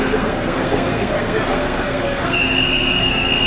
In the train station platform
Sony PCM D50+ Soundman OKM II
Ruifang District, New Taipei City, Taiwan, 5 June 2012